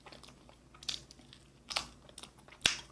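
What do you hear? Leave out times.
Close-up chewing and biting of crispy Korean fried chicken.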